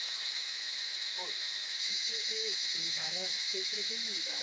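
Steady chorus of insects chirring, with a person's voice talking from about two seconds in.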